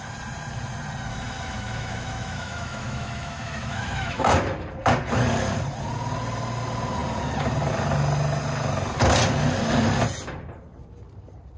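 Electric drill running with a 5/32 bit, drilling a pilot hole through the overlapping corrugated painted steel fence panels. It runs steadily for about ten seconds with three brief, much louder bursts partway through, then stops.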